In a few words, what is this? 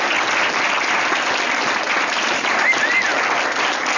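audience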